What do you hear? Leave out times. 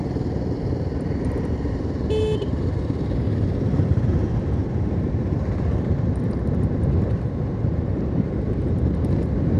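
Riding noise from a motorcycle on the move: a steady rush of wind and engine.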